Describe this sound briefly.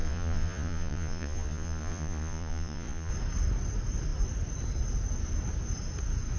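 Crickets chirping steadily in a chorus of high, pulsing trills, over a steady low background rumble.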